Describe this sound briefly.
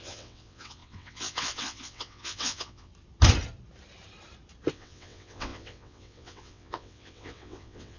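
Paper towel rubbing and scrubbing over a plastic projector case in irregular bursts.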